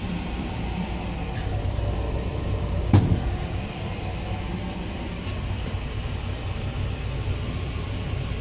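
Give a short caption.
LIRR M9 railcar restroom toilet flushing.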